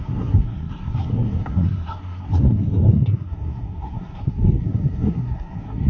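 Underwater sound picked up by a camera in its housing: irregular low rushing surges of moving water over a faint steady hum. There are scattered small clicks and a faint short rising whistle about five and a half seconds in.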